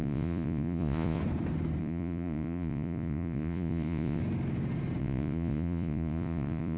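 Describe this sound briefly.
Irisbus Citelis city bus engine and drivetrain heard from inside the cabin, its pitch rising and falling as the bus speeds up and slows.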